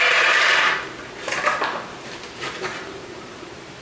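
A pint of ice cream being opened and eaten: a scraping rustle just under a second long at the start, then a few fainter scrapes as a metal spoon digs into the hard-frozen ice cream.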